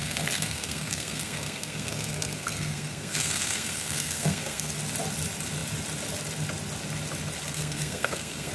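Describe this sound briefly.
Slices of soybean tempeh sizzling as they fry in hot oil in a nonstick pan, with scattered crackles and the scrape and tap of a spatula turning them.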